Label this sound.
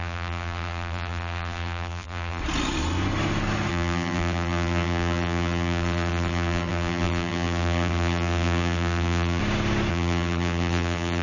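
truck engine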